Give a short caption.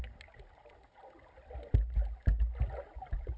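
Sea water sloshing and gurgling around a speargun-mounted camera held just under the surface, with a low rumble and irregular splashes and knocks.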